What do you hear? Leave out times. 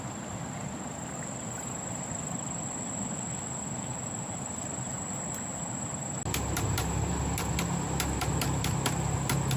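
Rural outdoor ambience with a steady high insect drone throughout.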